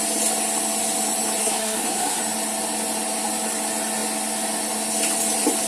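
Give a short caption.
Water running steadily from a tap, with a low hum under it and a few faint splashes as a face is rinsed at the sink.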